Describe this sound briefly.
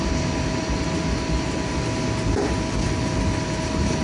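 Running noise heard inside a moving TTC streetcar.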